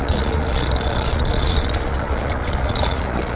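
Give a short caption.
Steady low outdoor rumble, with the fine clicking of a small Shimano 1000-size spinning reel being cranked to bring in a hooked fish.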